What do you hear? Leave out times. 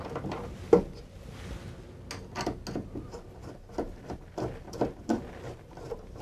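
Screwdriver tightening the screw of an Ilsco tap connector on a circuit breaker, with irregular small clicks and scrapes of the tool and wires.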